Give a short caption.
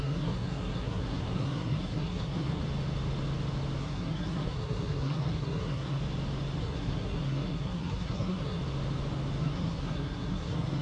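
Helicopter in flight: a loud, steady drone with a constant low hum that holds unchanged throughout.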